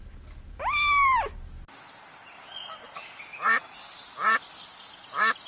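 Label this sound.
geese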